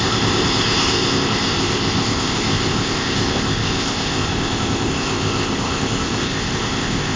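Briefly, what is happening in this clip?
Propane torch burning with a steady, unbroken rushing noise as it heats a soldered valve on copper heating pipe to melt the solder free.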